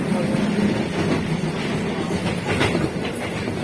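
Keisei 3000 series electric train running between stations, heard inside the passenger car: a steady rumble of wheels on rails with a low hum.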